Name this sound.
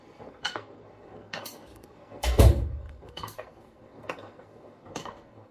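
washing machine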